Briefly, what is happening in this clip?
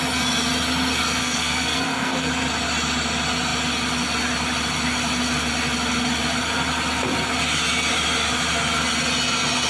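Diesel engines of a JCB tracked excavator and a dumper running steadily.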